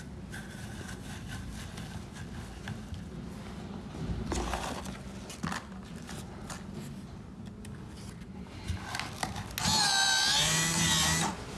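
Electric slim cigarette-filling machine running for under two seconds near the end, its motor whine wavering up and down in pitch as the slider pushes tobacco into a slim tube. Before it come faint rustles and clicks of tubes being handled.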